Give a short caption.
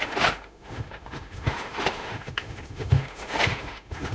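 A beaded necklace being handled: irregular light clicks and rustles.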